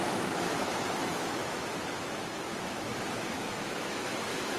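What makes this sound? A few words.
air rifle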